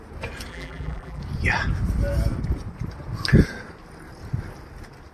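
Outdoor street ambience while walking: a low rumble swells for a second or so about one and a half seconds in, with a few short knocks, the loudest about three and a half seconds in, and faint voices of passers-by.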